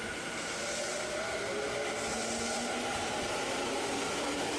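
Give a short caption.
Tokyu 5050 series 4000-number train accelerating away from the platform, its Hitachi IGBT-VVVF inverter whining.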